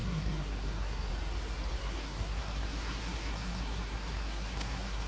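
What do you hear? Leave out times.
Steady low road rumble of a moving vehicle, with an engine-like hum that fades in and out.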